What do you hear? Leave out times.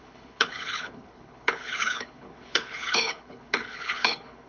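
A kitchen knife slicing through a slab of Spam.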